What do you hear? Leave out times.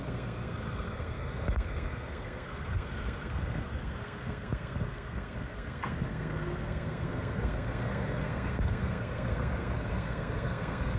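Low, steady rumble of a vehicle engine idling, with a few faint clicks.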